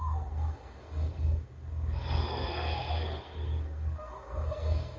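One deep breath through the nose, about two seconds in and lasting just over a second, with a thin whistling edge, taken as a slow deliberate breath in a lateral segmental expansion breathing exercise. A low pulsing hum sits under it.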